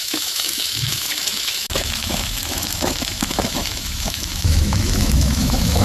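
Bulz, polenta balls with cheese inside, sizzling on a hot grill plate: a steady soft hiss with small scattered crackles. A low rumble comes in about one and a half seconds in.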